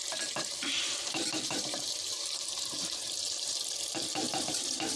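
A spoon stirring a thick cauliflower, pea and egg masala in a clay handi pot, knocking and scraping against the pot in a quick run about a second in and another near the end, over a light frying sizzle.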